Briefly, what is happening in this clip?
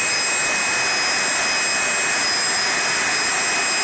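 Corded electric leaf blower running at full speed: a loud, steady high-pitched whine over a rush of air.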